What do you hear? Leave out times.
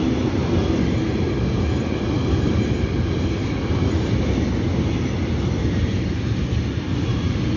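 Freight train hauled by an E483 Medway electric locomotive passing through a station at speed.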